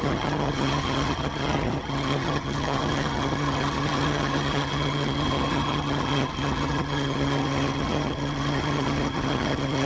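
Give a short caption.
Sport motorcycle's engine running steadily at cruising speed, heard from the rider's seat with a constant rush of wind and road noise over it.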